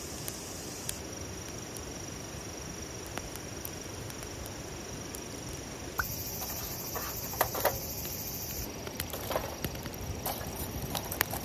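Wood fire crackling in a stainless-steel brazier, with scattered sharp pops that come thicker from about five and a half seconds in. A steady high insect hum runs underneath.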